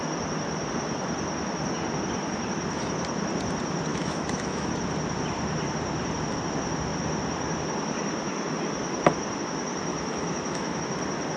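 Steady high-pitched chorus of insects over a soft background hiss, with a single sharp click about nine seconds in.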